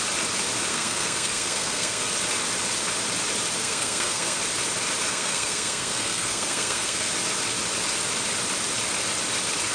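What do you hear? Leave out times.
Heavy rain falling steadily on forest foliage and a puddled dirt road, an even hiss with no let-up.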